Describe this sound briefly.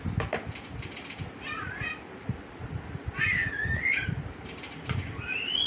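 Wet rice-flour paste being worked by hand over water lily flowers, with soft irregular squelching and knocking.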